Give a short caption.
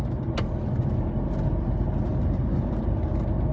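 Low, steady rumble of a vehicle's engine and its wheels on a rough dirt track, heard from inside the cabin at a crawl.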